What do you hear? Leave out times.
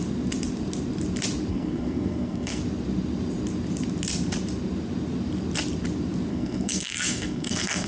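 Plastic wrapping and seal of a Mini Brands capsule ball being torn and crinkled in short, scattered bursts with small handling clicks.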